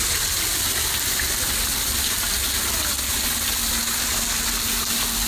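Thermal water falling from a stone overhang into a pool: a steady splashing rush.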